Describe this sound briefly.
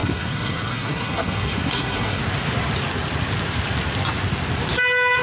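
Hot oil sizzling steadily as pork pieces deep-fry.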